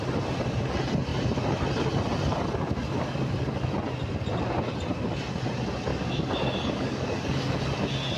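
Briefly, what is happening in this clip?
Road traffic heard from a moving motorbike.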